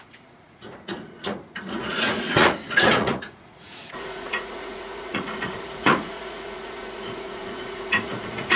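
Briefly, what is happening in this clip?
TIG welding on a steel frame.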